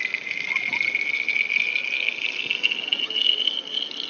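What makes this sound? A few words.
ram pump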